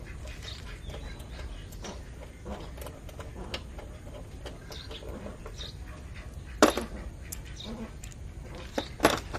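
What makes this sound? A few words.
ratchet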